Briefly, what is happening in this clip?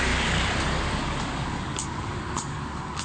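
Heavy lorry passing close by and pulling away.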